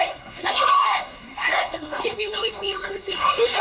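Several children's voices talking and shouting over one another, with a loud, high-pitched shout about a second in.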